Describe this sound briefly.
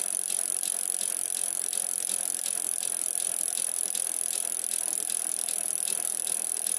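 Fat bike riding along a packed snow trail: a steady noise of the wide tyres on snow and the moving bike.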